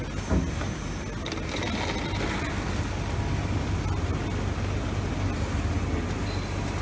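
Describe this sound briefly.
Automatic popcorn filling and can-sealing line running: a steady machine hum and rattle.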